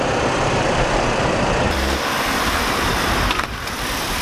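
Red Vauxhall Corsa hatchback driving slowly across a car park and pulling into a space: a steady noisy rush of engine and tyres over a heavy low rumble, dropping a little near the end.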